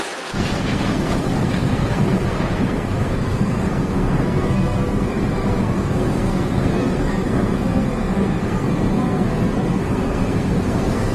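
Steady road and wind noise from a car driving on a wet highway: a continuous rumble and hiss that starts abruptly about half a second in.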